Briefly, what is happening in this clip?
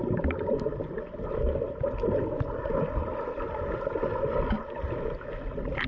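Muffled underwater rumble and gurgling of sea water around a submerged action camera as the swimmer moves, dull and low with little treble.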